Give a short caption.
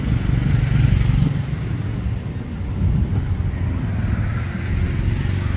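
Road traffic.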